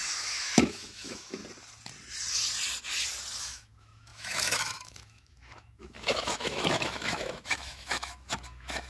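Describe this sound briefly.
Irregular scraping and rubbing strokes, with a sharp knock now and then.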